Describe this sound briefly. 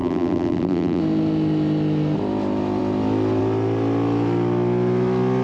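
Zontes U1 125 single-cylinder engine running through an aftermarket Turbokit GP H3 exhaust while being ridden on the road. The pitch rises and falls with the throttle and drops sharply several times.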